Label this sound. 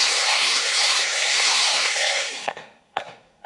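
knife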